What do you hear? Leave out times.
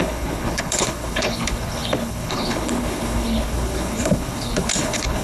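Irregular light clicks and taps of a plastic threaded handle knob being worked onto a coach bolt at a lawnmower's handle joint, as it is turned and fiddled to catch the thread.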